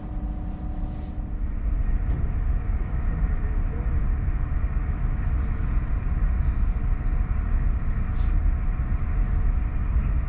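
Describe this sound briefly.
SJ X2000 high-speed train running at speed.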